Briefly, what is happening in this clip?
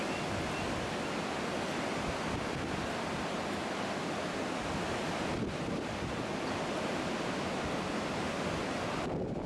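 Ocean surf breaking on the beach, a steady rush of waves swelling and easing, with wind rumbling on the microphone.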